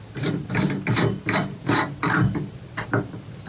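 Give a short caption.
Irregular clicks, knocks and scraping as a chrome handle is fitted onto a Price Pfister tub-and-shower valve stem and its screw is driven in with a screwdriver.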